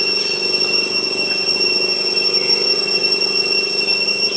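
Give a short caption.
Steady high-pitched drone of forest insects.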